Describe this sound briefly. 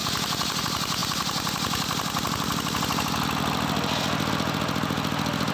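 Engine of a homemade circular sawmill running steadily.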